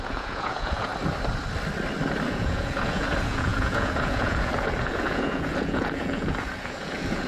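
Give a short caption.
Mountain bike rolling down a dirt trail, recorded on a GoPro: wind buffeting the microphone, tyres on dirt and rock, and the bike rattling and clicking over bumps.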